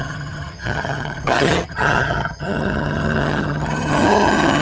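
A large wolf-like dog growling in a low, wavering snarl, with a loud sudden burst of sound about one and a half seconds in.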